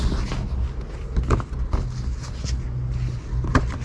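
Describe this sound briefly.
Paper and a bag being handled and rummaged through: intermittent rustling and crinkling with scattered small clicks and taps, over a low steady hum.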